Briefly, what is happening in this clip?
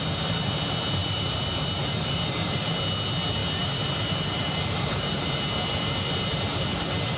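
Jet truck's jet engine running steadily at full power, a constant loud rush with a high whine, as its flame blast melts down a van.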